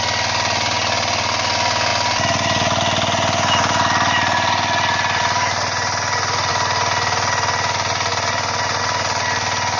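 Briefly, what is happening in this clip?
9 hp mini tiller's engine running steadily under load, driving the tiller as its bed-maker attachment cuts through the soil.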